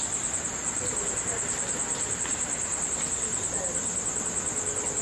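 A cricket trilling: a continuous high, fast-pulsing chirp that runs on without a break.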